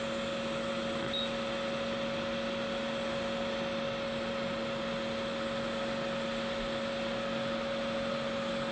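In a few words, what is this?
extractor fan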